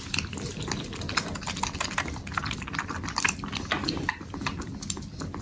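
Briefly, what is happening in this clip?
Kittens suckling and lapping at a silicone milk feeder, making quick wet clicking sounds.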